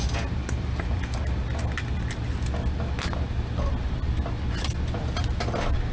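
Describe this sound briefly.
Trading cards and a foil card pack being handled on a tabletop: scattered small rustles and clicks.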